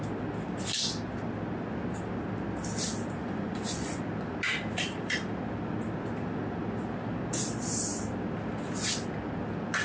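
Short, scattered scrapes, taps and rustles of cardboard and paper being handled as a card accessory box and a paper user guide are lifted out of a cardboard packing box, over a steady low hum.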